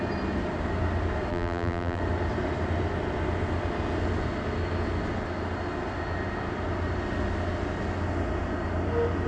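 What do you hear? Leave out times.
Dockside grab-bucket unloading crane's machinery running with a steady mechanical drone and a low hum while it works the clamshell bucket.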